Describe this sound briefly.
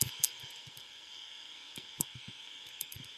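Computer keyboard keys clicking in scattered runs as a word is typed, faint over a steady hiss.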